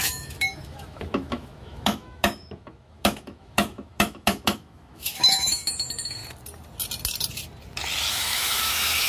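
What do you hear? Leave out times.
Hand tools working on a car's door sill: many sharp metallic taps and clinks.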